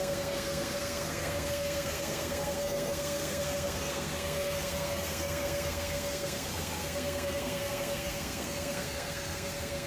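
Electric air blower keeping an inflatable bouncy castle up: a steady drone of rushing air and low rumble with a constant whine.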